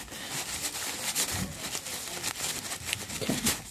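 A paper towel and a wax-covered plastic packet rustling and crinkling as they are handled, with many small irregular crackles.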